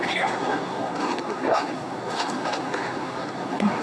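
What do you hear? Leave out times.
Distant voices of players calling out across an open field, with scattered light clicks.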